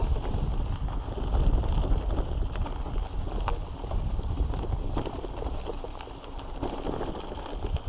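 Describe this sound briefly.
Wind buffeting the microphone over the rumble of a mountain bike's tyres on a gravel road, with scattered clicks and rattles from the bike and its handlebar bag.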